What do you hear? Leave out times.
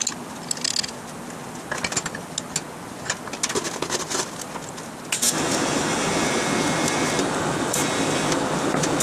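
Metal parts clinking and clicking as they are handled at a bench vise.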